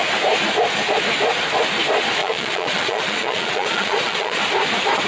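Handsaw cutting through a painted wooden board, rasping back-and-forth strokes at about three a second.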